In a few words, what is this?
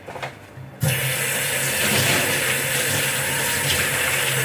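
water tap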